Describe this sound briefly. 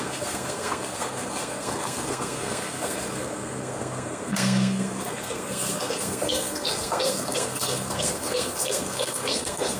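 Shampoo lather being rubbed by hand into a wet Shetland sheepdog's coat in a small tiled bathroom.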